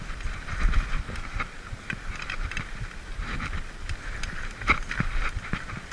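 Mountain bike riding over a rough dirt singletrack: a constant low rumble with many irregular knocks and rattles as the bike jolts over the ground, under a steady hiss.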